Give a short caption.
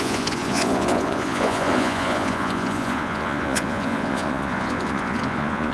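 Steady rushing outdoor noise, the rumble of wind on the microphone.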